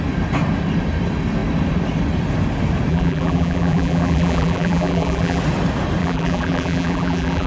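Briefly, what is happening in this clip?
CSX manifest freight train of covered hopper cars rolling past steadily. Its wheels on the rail make a continuous low rumble with scattered sharp clicks.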